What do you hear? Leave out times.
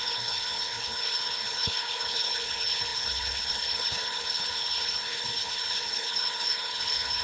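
Steady high whine of a small electric motor.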